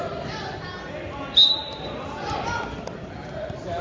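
Voices and chatter around a wrestling mat, cut through about one and a half seconds in by one short, shrill blast of a referee's whistle.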